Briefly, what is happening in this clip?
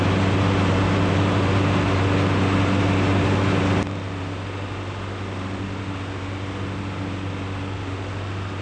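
Feed mixer wagon running steadily with a low mechanical hum as it drops feed along the feed alley, the level stepping up and down a few times.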